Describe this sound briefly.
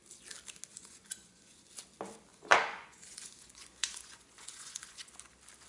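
Hands stretching and squeezing soft orange slime.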